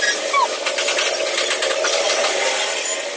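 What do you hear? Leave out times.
Sped-up scraping of old adhesive off a phone display panel with a thin metal pick.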